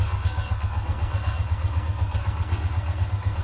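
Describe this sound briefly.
Honda CGL 125's air-cooled single-cylinder four-stroke engine idling steadily on its stand, an even, rapid low pulse of exhaust beats with no revving.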